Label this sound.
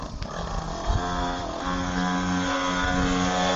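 dirt bike engine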